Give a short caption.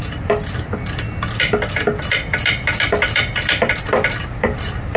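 Hand tools clicking and clinking against a metal engine part.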